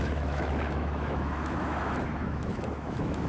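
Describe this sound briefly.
Cessna single-engine airplane's piston engine and propeller drone as it climbs out low overhead.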